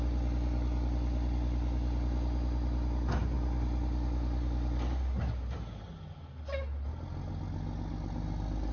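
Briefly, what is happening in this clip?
Diesel engine of a 2007 Mack LE garbage truck with a Heil rear-loader body, growling as the truck creeps forward.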